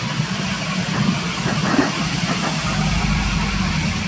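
Boeing 767's twin Pratt & Whitney PW4060 turbofans at takeoff thrust as the jet lifts off and climbs: a steady jet noise, with a deeper rumble growing stronger about three seconds in.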